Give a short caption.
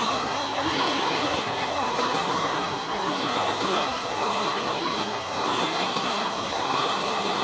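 Electric horn of an EMU local train: a few short broken toots.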